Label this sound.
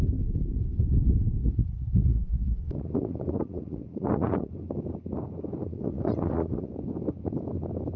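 wind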